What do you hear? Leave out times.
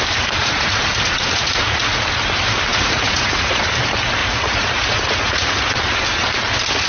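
Steady rain pattering, from a forest rain background track, with light crinkles and taps of paper and stickers being handled.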